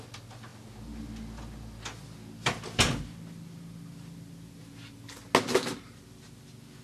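Several knocks and thumps over a low, steady hum, the loudest pair about five and a half seconds in, like a cardboard box with scissors on it being set down on a table.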